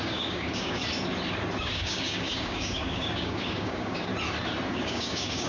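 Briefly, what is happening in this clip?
Young Alexandrine parakeets giving repeated short squawks and chattering calls over a steady background noise.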